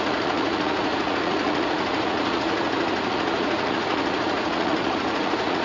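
An engine idling steadily, an even running sound that does not change in speed or loudness.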